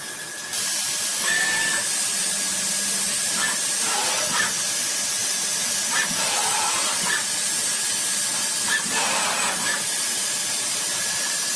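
Datron CNC milling machine: faint whines of the axis motors gliding up and down in pitch as the head moves over the aluminium block, over a steady hiss. Near the end the spindle spins up with a quickly rising whine that settles into a steady high tone.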